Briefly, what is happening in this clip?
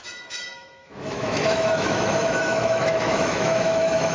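Tram running on street rails.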